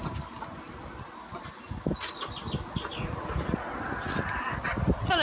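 Backyard chickens clucking in their run, with a quick string of short calls about halfway through and louder calls near the end.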